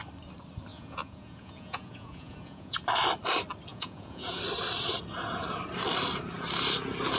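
Close-up eating sounds: a few sharp crunching and smacking mouth noises about three seconds in, then repeated breathy blowing out through pursed lips.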